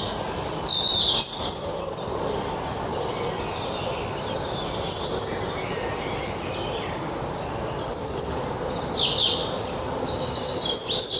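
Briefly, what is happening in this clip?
Several forest birds calling and singing together: high chirps, short whistled notes and repeated fast trills, over a steady low background hiss.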